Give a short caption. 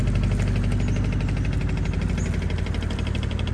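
A small motorboat's engine running steadily at low speed, with a fast, even pulsing beat.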